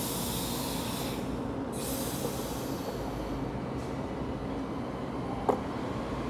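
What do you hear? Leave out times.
Metro-North M8 electric multiple unit starting to pull out of the station.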